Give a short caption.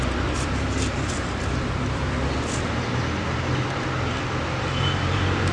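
A nearby engine running steadily with a low hum that shifts slightly a couple of times, and a few faint clicks of plastic wire connectors being handled.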